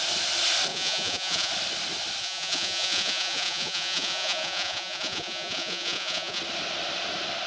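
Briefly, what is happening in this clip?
Boeing 747-400F freighter's four jet engines on a landing pass.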